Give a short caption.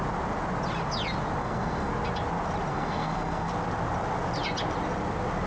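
Outdoor ambience: a steady hum of distant traffic with scattered short, high bird chirps throughout.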